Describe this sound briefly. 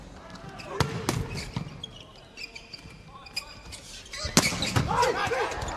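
Volleyball being struck in an indoor arena.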